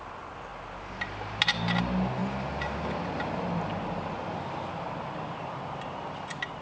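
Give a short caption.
A motor vehicle passing by.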